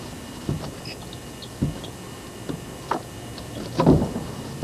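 Irregular knocks and scuffs of a climber's shoes and hands against a stone wall, about six of them, the loudest a cluster about four seconds in.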